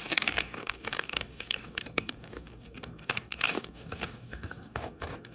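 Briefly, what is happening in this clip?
Foil wrapper of a Topps Archives baseball card pack being torn open by hand, crinkling and crackling in a quick run of sharp rips.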